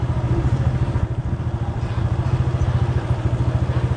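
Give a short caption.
A motorbike's engine runs steadily while riding along a street.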